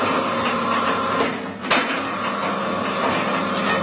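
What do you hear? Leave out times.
Candy-making machine with grooved steel rollers running on a rope of hard candy.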